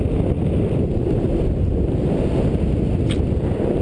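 Wind noise on the microphone of a paraglider pilot's GoPro in flight: a steady, loud, low rush of airflow buffeting the camera.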